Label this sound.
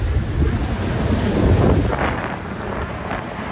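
wind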